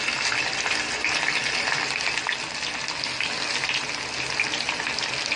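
Sliced onions frying in hot mustard oil in a pressure cooker: a steady sizzling hiss with many small crackles and pops.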